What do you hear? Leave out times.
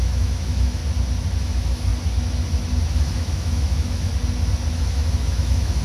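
540 cubic inch SMX V8 racing engine with a gear-driven ProCharger F4X-140 supercharger, running on methanol on an engine dyno. It holds a steady speed.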